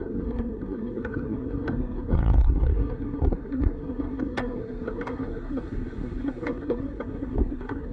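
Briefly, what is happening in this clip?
Bicycle riding noise picked up through the camera's sealed waterproof case on the bike: near silence while stopped.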